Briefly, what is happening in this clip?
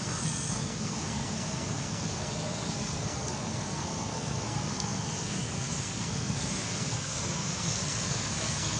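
A steady low outdoor rumble without a clear beat, with faint voices and a few light ticks now and then.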